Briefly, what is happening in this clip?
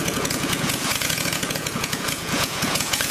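Kawasaki V-twin lawnmower engine with open straight exhaust stubs, loud, running with the governor removed on its first runs after its clogged carburetor was cleaned.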